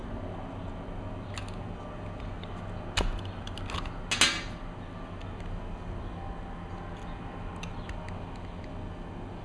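Scattered small clicks and ticks of a small screwdriver and fingertips working the screws of a Minolta AF 50mm f/2.8 Macro lens's metal bayonet mount, with two louder sharp clicks about two and a half and four seconds in.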